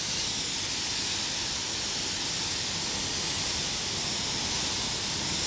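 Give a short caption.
Compressed-air gravity-feed paint spray gun hissing steadily as it atomises paint onto a car's body panels.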